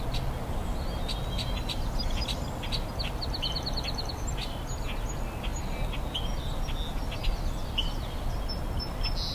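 Red-winged blackbirds calling over and over: short, sharp, high calls scattered throughout, with a quick rattling series about four seconds in, over a steady low background hum. The calls are part of a parabolic alarm, the birds scolding a raccoon moving through the cattails.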